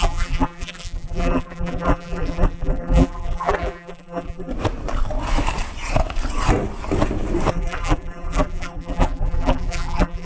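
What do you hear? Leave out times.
Shaved ice being chewed close to a clip-on microphone: loud, rapid, continuous crunching with some scraping.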